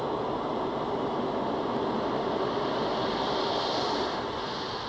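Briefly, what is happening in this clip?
Aquatus Prime touchless car wash machinery in operation: a loud, steady rushing noise with a faint motor hum that builds slowly.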